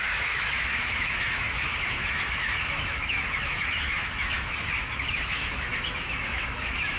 Ogród Branickich, Jana Kilińskiego, Białystok, Polsko - flock of jackdaws
A huge flock of jackdaws sitting in the trees in the garden of Branicki castle in Bialystok.